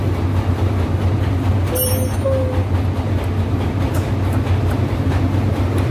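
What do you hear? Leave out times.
Steady low rumbling hum at an even level.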